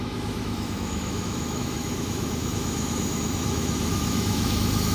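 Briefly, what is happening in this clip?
Norfolk Southern freight train's diesel locomotives approaching, their engine drone growing steadily louder.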